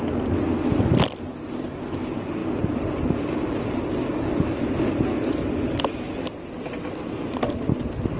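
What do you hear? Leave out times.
Wind buffeting the microphone of a phone carried on a moving bicycle, over the rolling rush of the ride, with scattered sharp knocks and rattles from bumps.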